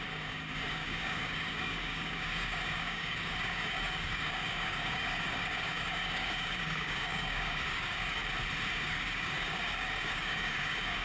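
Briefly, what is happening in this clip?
Vespa PX200's two-stroke single-cylinder engine running steadily at road speed, mixed with wind noise on the microphone.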